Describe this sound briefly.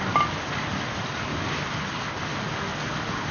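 Dishes, a clay jug and a glass set down on a rug, giving a few light clinks.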